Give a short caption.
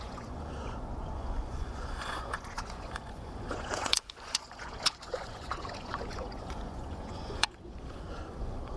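Wind rumbling on an action camera's microphone while a hooked largemouth bass splashes at the reedy water's edge as it is landed by hand. A few sharp knocks cut through.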